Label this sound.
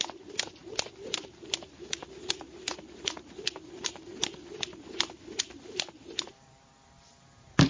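jump rope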